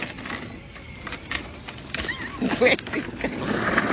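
A young child's brief wavering vocal sound about two and a half seconds in, over light scattered clicks and rattles.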